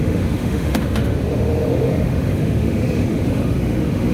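Steady low rumble of road traffic, with two sharp clicks close together about a second in.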